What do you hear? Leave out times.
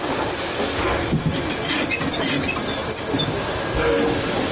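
Cab sound of the FS Gr. 625 steam locomotive running slowly in a shunting move: a steady hiss of steam with scattered knocks and clanks from the running gear and the rails.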